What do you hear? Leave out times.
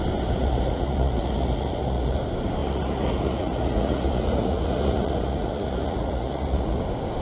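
Rough sea surf washing and foaming steadily, with wind rumbling on the microphone.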